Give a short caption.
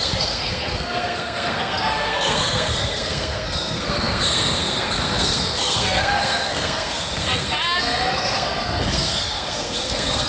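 Basketball game in a large gym: a ball bouncing on the hardwood court, sneakers squeaking now and then, and players and onlookers calling out, all echoing in the hall.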